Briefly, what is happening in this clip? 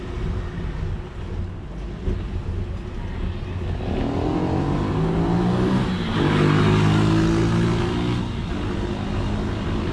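Steady wind and road rumble on the microphone of a bicycle-mounted action camera while riding, with a steady hum.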